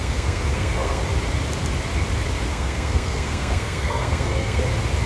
Soundscapes > Nature
Frogs, coyotes, dogs full moon 02/15/2022
Frogs and dogs and coyotes- perfect full moon night
dogs, field-recording, coyotes-full-moon